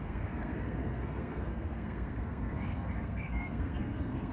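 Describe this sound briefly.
Urban park ambience: a steady low rumble of distant traffic and wind.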